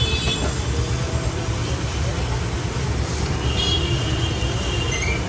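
Steady street traffic rumble from passing motor vehicles, with voices in the background.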